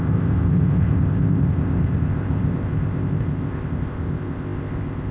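Honda Fit Hybrid running through a Kakimoto aftermarket muffler while driving along, a steady low engine and exhaust hum mixed with tyre and road noise.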